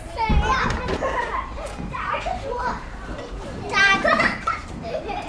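Children's voices chattering and calling out together, with louder high-pitched calls about half a second in and again about four seconds in.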